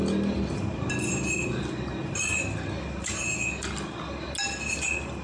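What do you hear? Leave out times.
Metal cutlery clinking and scraping against a ceramic bowl while eating: a string of light clinks with a short ringing note.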